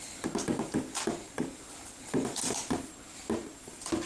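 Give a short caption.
Plastic pen tapping and scratching on a toy drawing board, with knocks of the plastic board being handled: irregular small taps and clicks with a few brief scratchy strokes.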